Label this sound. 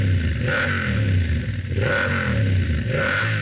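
motorcycle exhaust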